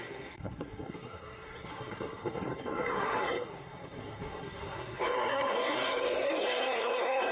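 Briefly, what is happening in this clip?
A double-stack container freight train rolls past with steady wheel clatter and rumble.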